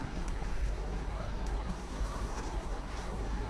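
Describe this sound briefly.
Cat food can alcohol stove burning under a steel pot of water: a steady flame hiss.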